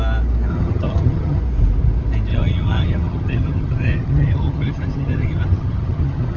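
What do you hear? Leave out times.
Mazda Bongo van heard from inside the cab while driving: a steady low rumble of engine and road noise, with a faint voice now and then.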